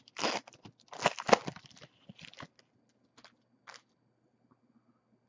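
Foil wrapper of a trading card pack crinkling and tearing as it is pulled open: a run of sharp crackles for about two and a half seconds, then two short rustles around four seconds in.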